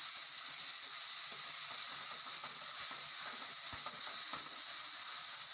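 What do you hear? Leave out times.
Chopped onions, tomatoes, green chillies and curry leaves sautéing in hot oil in a metal kadai: a steady sizzle, with a steel ladle stirring and now and then scraping the pan.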